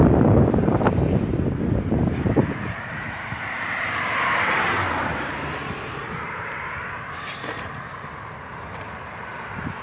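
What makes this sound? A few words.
wind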